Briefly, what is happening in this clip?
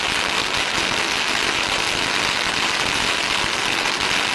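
A long roll of Chinese firecrackers going off in a dense, unbroken rapid crackle of sharp bangs.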